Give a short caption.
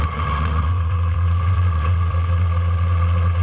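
Kawasaki ZRX1200's inline-four engine running at low revs, heard from on board the motorcycle while riding. The engine note shifts up and down several times as the throttle opens and closes.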